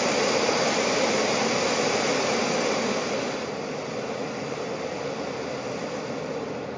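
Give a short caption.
Tesla Model S air conditioning running at full power.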